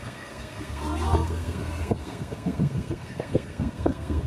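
Road noise from a vehicle riding along a rough roadside lane: a low steady hum, then many irregular low thuds through the second half.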